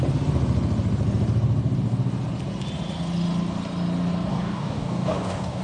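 A motor vehicle engine running at low revs, pulsing fast at first and then steadier, with a couple of sharp knife taps on a wooden chopping block at the start.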